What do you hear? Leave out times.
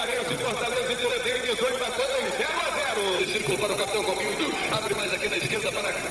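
A man's rapid football play-by-play commentary, running without pause.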